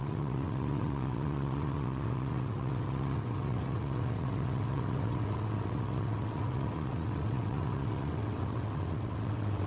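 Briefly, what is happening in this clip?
Cessna 180's six-cylinder Continental O-470 engine and propeller running steadily in flight after take-off, heard from inside the cockpit as a loud, even drone.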